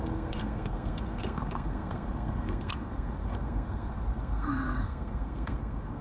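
A few scattered light clicks and taps over a low steady background, the sharpest about five and a half seconds in.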